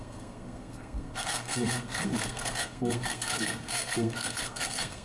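Homemade Foley effect: a rhythmic scraping and rasping, like something rubbed or filed on wood, starting about one and a half seconds in and pulsing roughly twice a second, each pulse with a short low squeak or grunt.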